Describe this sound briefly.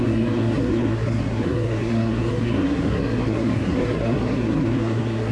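R160 subway car running at speed, heard from inside: a steady rumble of wheels on rail with a low hum from the traction motors.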